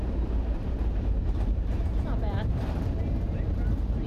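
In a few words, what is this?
airliner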